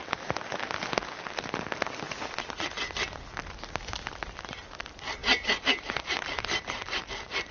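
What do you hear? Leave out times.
Steady rain falling.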